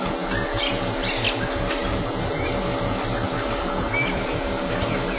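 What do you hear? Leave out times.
Insects droning steadily at a high pitch, with scattered short bird chirps over them.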